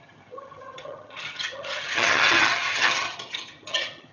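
Clams in their shells being tipped and scraped from a metal pan into a pot of simmering sauce, then stirred. The shells clatter and rattle against the metal, loudest about halfway through.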